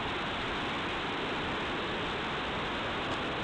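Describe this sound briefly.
Storforsen's large rapids.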